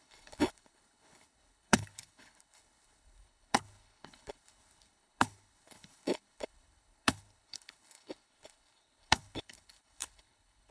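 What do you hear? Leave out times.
Wood being chopped by hand.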